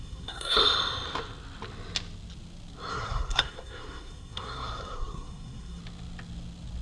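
A person's breathy gasps, three of them a couple of seconds apart, as the dying breaths of a toy character, with a few sharp clicks in between.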